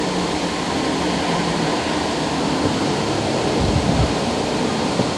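Steady outdoor background noise, an even hiss with a faint low rumble swelling briefly about three and a half seconds in.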